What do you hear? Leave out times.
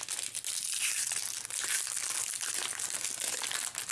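Foil wrapper of a My Little Pony trading-card booster pack being handled and torn open. Scattered crinkles come first.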